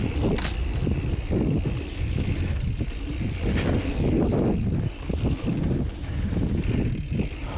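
Mountain bike riding over a dirt forest trail: tyres rumbling and the bike rattling on the uneven ground, mixed with wind buffeting the camera's microphone, with two sharper knocks about a half and three and a half seconds in.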